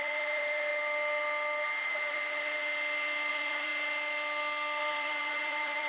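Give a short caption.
CNC router's 1.7 kW, 18,000 rpm spindle milling hard PVC with an 8 mm end mill: a steady high-pitched whine over a hiss of cutting.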